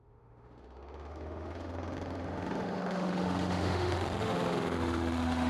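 An aircraft flying past: its engine sound swells out of silence to a peak about four and a half seconds in, then begins to fade.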